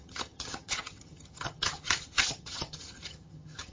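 A tarot deck being shuffled by hand: a quick, irregular run of short card snaps and rustles.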